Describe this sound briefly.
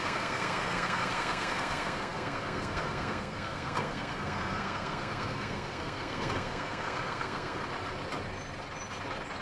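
Truck driving along: a steady engine drone with road noise.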